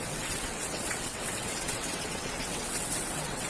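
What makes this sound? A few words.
rain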